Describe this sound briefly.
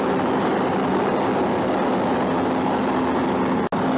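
International DT530 8.7 L inline-six turbo diesel engine running at a steady speed, with an even hum.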